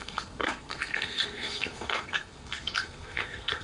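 A person biting and chewing a chicken wing close to the microphone: a string of short, irregular clicks and crunches of teeth on meat and skin.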